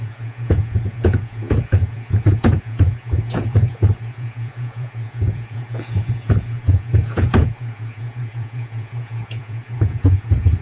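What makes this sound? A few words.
computer keyboard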